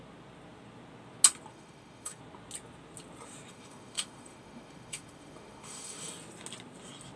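Eating by hand from plastic containers: light clicks and taps as fingers pick up rice, with one sharp click about a second in. A soft noisy stretch of eating sounds follows about five and a half seconds in, as a handful goes into the mouth.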